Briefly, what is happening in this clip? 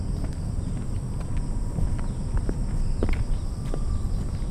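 Footsteps of a person walking, heard as irregular light taps, over a steady high-pitched chirring of evening insects and a low rumble.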